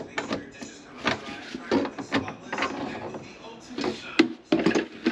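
Pliers clicking and knocking against the metal slip nut of a sink P-trap as it is gripped and worked loose, with a sharp knock near the end.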